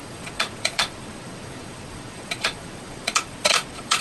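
Sharp plastic clicks from a pistol-grip RC transmitter being handled, its trigger and steering wheel worked, about eight clicks at irregular intervals.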